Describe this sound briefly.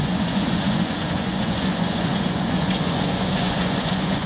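John Deere T670i tracked combine harvester running steadily under load while harvesting grain corn: a loud, even engine and threshing drone.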